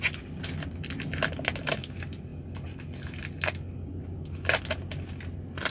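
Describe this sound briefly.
Paper instruction booklets and plastic packaging being handled: rustling and crinkling with scattered small clicks.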